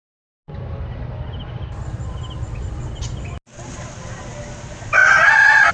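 A rooster crowing once, short and loud, near the end, over a faint steady outdoor background with a few small chirps.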